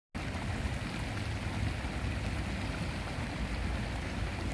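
Fountain jets spraying and splashing into the basin: a steady rush of falling water that starts abruptly about half a second in, with a low rumble underneath.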